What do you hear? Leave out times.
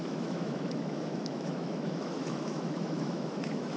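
Steady rushing of water pouring from a dam spillway gate and churning the river below it.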